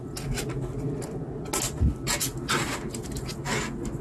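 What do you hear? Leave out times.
Plastic toy train track pieces clicking and tapping as they are fitted together and set down on a tiled floor, in irregular sharp clicks.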